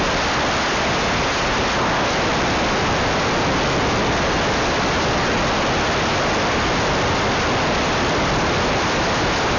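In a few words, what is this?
wind noise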